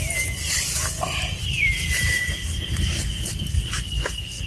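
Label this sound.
forest ambience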